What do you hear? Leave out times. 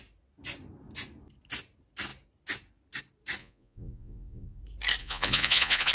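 Aerosol spray-paint can being shaken, its mixing ball rattling in quickening strokes.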